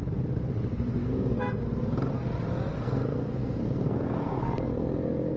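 Motor scooter engine running in slow traffic, its pitch rising and falling with the throttle, among the engines of other motorcycles and cars. A short horn beep sounds just under one and a half seconds in.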